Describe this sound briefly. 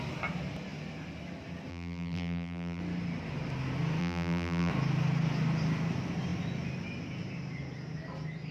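Background ambience.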